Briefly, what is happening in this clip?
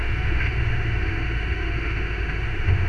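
Ford Ranger 4WD driving along a forest track: a steady, loud low rumble of engine, tyres and running gear.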